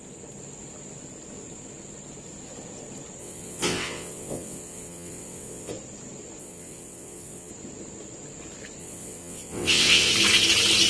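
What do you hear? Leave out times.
Whole spices and curry leaves frying in hot oil in a wok.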